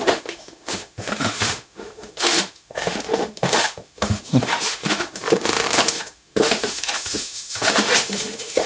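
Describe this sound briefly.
Cardboard box packing and the white plastic camera parts being handled and pulled out of a tight-fitting box: irregular scraping, rustling and light knocks.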